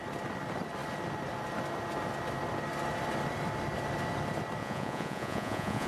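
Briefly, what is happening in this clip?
Can-Am side-by-side UTV engine running while driving on a gravel road.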